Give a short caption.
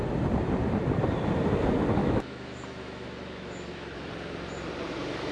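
Scooter riding at speed, heard mostly as loud wind rush over the microphone with road noise underneath.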